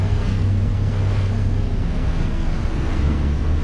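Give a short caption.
Outboard motor running steadily as the boat moves across the lake, a low hum under heavy wind buffeting on the microphone and the rush of water from the wake.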